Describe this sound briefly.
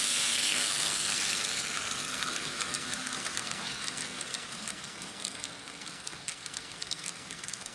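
Vintage Märklin H0 model trains running on metal M track: motors whirring and wheels rattling over the rails.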